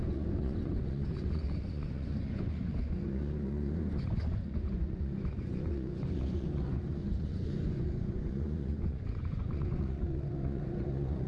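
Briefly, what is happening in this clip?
Go-kart engine running continuously at speed.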